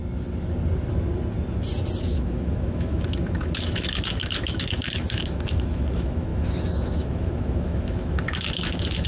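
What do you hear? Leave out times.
Aerosol spray-paint can hissing in about ten short, irregular bursts.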